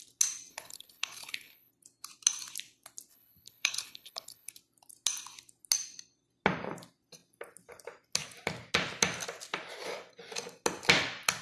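Metal spoon stirring a thick, oily spice paste in a ceramic bowl, scraping and clinking against the bowl in quick, irregular strokes. The strokes grow louder and come closer together past the middle.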